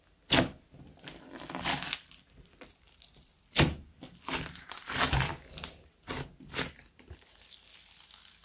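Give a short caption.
Hands squeezing, pressing and stretching a thick lump of clay slime.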